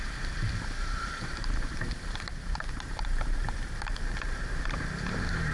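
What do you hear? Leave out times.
Motorcycle ride in heavy rain: a steady rush of wind and a low engine hum, with many irregular sharp taps of raindrops striking the camera.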